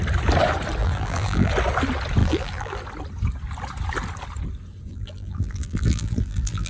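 Shallow water splashing and trickling as people wade in it and lift a woven basket fish trap out of it, with a few small knocks.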